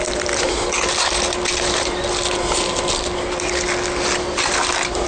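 Aluminium foil crinkling in scattered faint crackles as it is rolled and twisted tight around a log of dumpling mixture, with a faint steady hum underneath.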